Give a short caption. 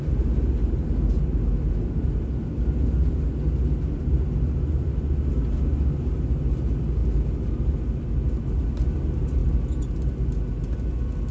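Jet airliner cabin noise while taxiing after landing: a steady low rumble.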